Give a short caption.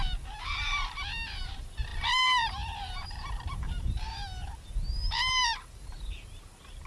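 A flock of cranes calling.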